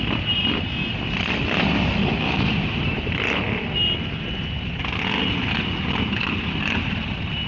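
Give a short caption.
A mass of motorcycles running together with a low engine rumble.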